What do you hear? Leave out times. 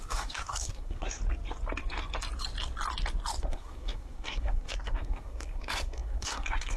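A person biting and crunching crisp spice-coated food sticks and chewing them close to a lapel microphone, a dense, irregular run of crackling bites.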